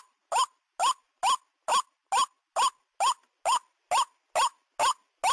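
White-breasted waterhen (ruak-ruak) calls: a short, rising 'kwak' note repeated at an even pace a little over twice a second, played as a lure call to draw waterhens in.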